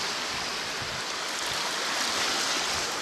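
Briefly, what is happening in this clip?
Sea water washing over a shallow rock shelf, a steady hiss of moving water with small waves breaking.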